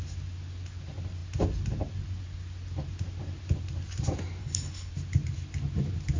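Pen writing on paper: faint scratches and small taps as each stroke and symbol is put down, over a low steady hum.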